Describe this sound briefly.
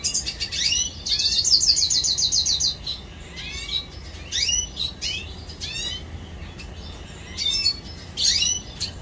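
Red siskins singing and calling.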